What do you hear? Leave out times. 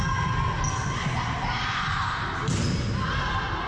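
Indoor volleyball play echoing in a gymnasium.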